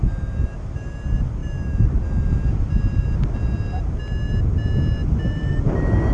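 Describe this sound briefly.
Paragliding variometer beeping a climb tone.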